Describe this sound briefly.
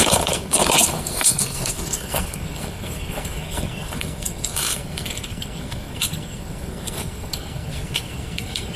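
Crinkling and rustling, as of something dry being handled or crumpled.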